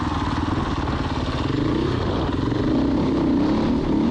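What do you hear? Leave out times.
Husqvarna FE 501's single-cylinder four-stroke engine revving hard as the bike passes close to the ground.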